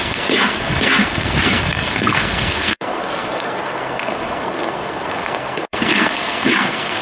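Wooden spatula scraping and tossing fried rice in a large iron wok, in strokes about two a second. A steady sizzling hiss fills the middle stretch while the stirring stops.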